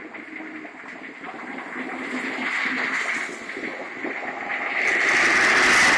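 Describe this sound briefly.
Sports car at speed on a race track straight.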